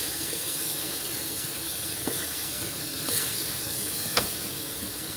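Steamed tempeh and spice paste sizzling in hot oil in a pan, a steady hiss. A single sharp click sounds about four seconds in.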